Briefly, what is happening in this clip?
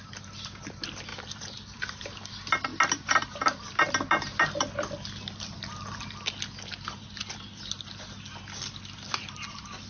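Dog eating from a bowl.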